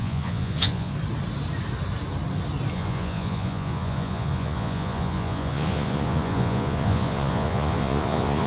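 Outdoor ambience: a steady high insect drone over a low rumble, with one sharp click about half a second in. A broader noise begins to swell near the end.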